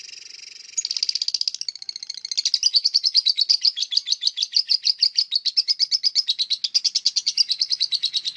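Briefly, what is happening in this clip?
Fischer's lovebird calling.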